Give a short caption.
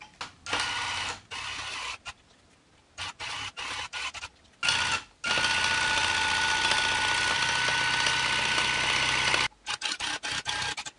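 Electric loop-pile tufting gun punching yarn into tufting cloth in start-stop bursts, each run carrying a steady high whine.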